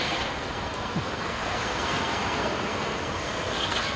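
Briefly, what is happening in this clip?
Steady wind noise on the microphone over water sloshing against a seawall.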